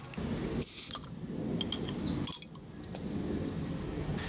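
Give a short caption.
Crown caps pried off glass bottles with the bottle opener in a DPX HEST Folder 2.0 knife's blade.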